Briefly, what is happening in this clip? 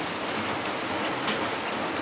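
Heavy rain falling steadily: an even hiss with scattered drop ticks.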